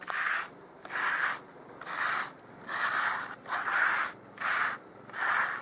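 Steel notched trowel scraping tile adhesive across a wall in repeated strokes, about one a second, with a short click at the start.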